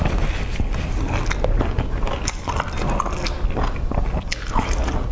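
Close-miked chewing and wet mouth clicks of a person eating soft steamed dumplings, with irregular sharp smacks.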